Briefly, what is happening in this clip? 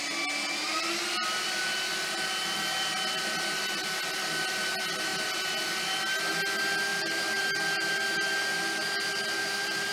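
Handheld corded electric drill spinning up and running steadily while drilling a tap hole into a metal bar.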